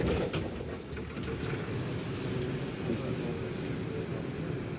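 Cabin noise of a 2008 MAN Lion's Classic city bus on the move: its MAN E2876 CNG engine, ZF Ecomat 6HP504C automatic gearbox and rear axle give a steady low rumble. A brief knock sounds right at the start.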